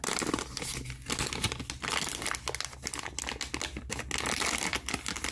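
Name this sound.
plastic bag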